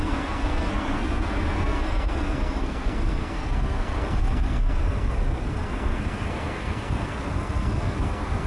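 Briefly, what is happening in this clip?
A car driving on city streets: a steady low rumble of engine and tyres on the road.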